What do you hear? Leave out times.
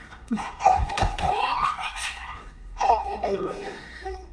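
A baby laughing hard in three bouts of high-pitched belly laughter.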